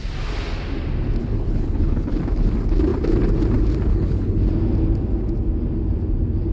Sand pool catchers in Bubeneč
Improvisation during the workshop New maps of time with John Grzinich. Recording down at the undergrounds sand pools.
favourite sounds of prague
October 2010